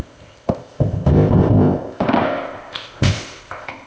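Sharp knocks and taps against wooden base trim as it is set tight to the floor. Several come in quick succession about a second in, and bigger single knocks follow about two and three seconds in and near the end.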